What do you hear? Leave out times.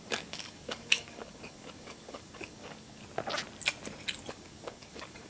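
Close-up crunching and chewing of crispy deep-fried pork intestine (chicharon bulaklak): irregular sharp, crackly crunches between quieter chewing.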